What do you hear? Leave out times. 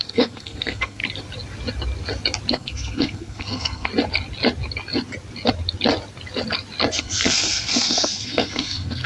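Close-miked chewing of a sausage-and-cheese pizza slice.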